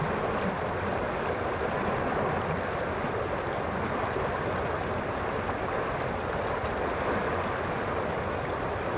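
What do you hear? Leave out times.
A shallow river rushing over a rocky riffle: a steady, even sound of running water.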